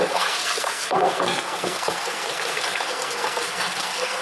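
Tap water running steadily over boiled fresh Chinese noodles in a sink as they are rinsed to wash the starchy slime off their surface.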